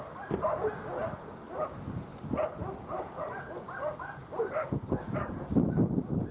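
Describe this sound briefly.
Px29 narrow-gauge steam locomotive working hard, with a rhythmic beat of exhaust chuffs as it approaches and passes close by, and a hiss of steam as it goes past.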